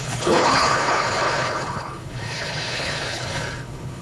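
A woman in labour breathing heavily through a contraction: a long, forceful breath about half a second in that begins with a brief vocal sound, then a second, quieter breath that ends just before the end.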